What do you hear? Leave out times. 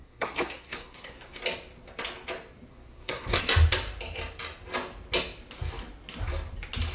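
8 mm wrenches tightening a bolt and nut on a small metal bracket on a lawn mower handle.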